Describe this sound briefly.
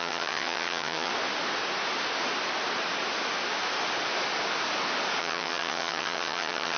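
Storm-driven surf breaking on a rocky shore: a steady, unbroken rush of waves and spray.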